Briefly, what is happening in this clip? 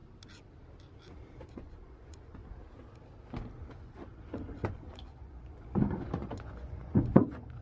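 Footsteps and small knocks of someone walking through a motor home's interior.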